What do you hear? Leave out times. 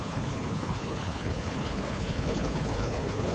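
Steady outdoor background noise: an even rush with no distinct events.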